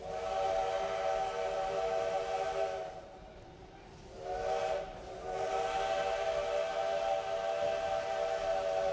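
Steam locomotive's chime whistle blowing several notes at once, heard from a passenger coach: a long blast, a short one, then another long blast.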